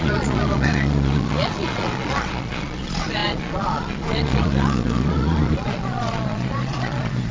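The engine of an open-sided safari tour truck running at low speed, its hum shifting pitch a few times, under children's voices and passenger chatter.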